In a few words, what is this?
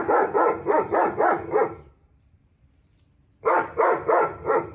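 dog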